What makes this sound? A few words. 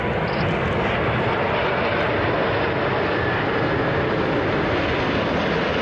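jet airliner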